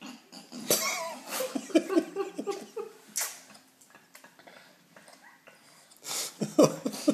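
A baby grunting and making short vocal noises with breathy, snuffling sounds while eating noodles face-first from a plate, in two bursts: one starting about half a second in, and a second near the end.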